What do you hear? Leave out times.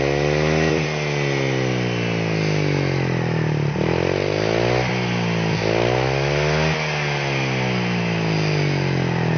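Honda Vario 150 scooter's 150 cc single-cylinder engine breathing through an SKR aftermarket muffler, revved up and down several times with the rear wheel spinning free.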